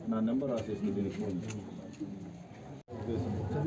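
People talking in a street crowd. The voices break off abruptly about three seconds in at an edit, and talk starts again right after.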